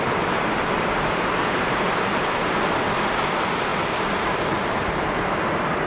The sea at Strandreservaat Noordzand.
Bentveld, Netherlands